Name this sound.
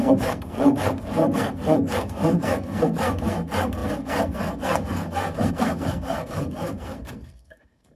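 hand saw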